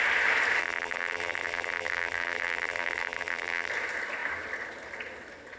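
Audience applauding, steady at first and then dying away over the last two seconds.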